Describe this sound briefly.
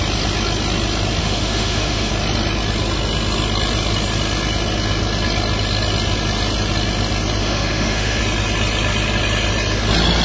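The engine of a truck-mounted water well drilling rig running steadily at idle.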